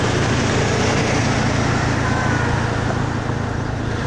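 Steady low rumble of vehicle noise with an even hiss above it.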